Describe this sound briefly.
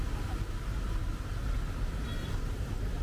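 City street ambience in steady rain: rain falling over the constant sound of road traffic, a dense, unbroken wash of noise.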